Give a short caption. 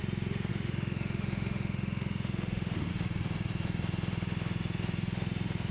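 The 16 hp engine of an MTD Yardman lawn tractor running steadily under load, driving its 42-inch two-stage snow blower through snow.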